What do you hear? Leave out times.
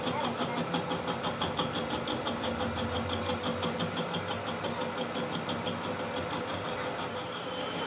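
Metal lathe turning a steel truck suspension trunnion shaft, the cutting tool taking a continuous cut with a steady high-pitched whine over the machine's running hum.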